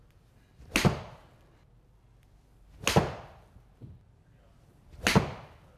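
Mizuno JPX 921 Hot Metal 7-iron striking golf balls in an enclosed simulator hitting bay: three sharp impacts about two seconds apart, each with a short ringing tail.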